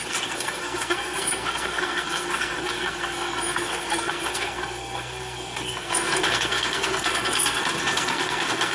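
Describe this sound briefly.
Small crawler bulldozer's diesel engine running.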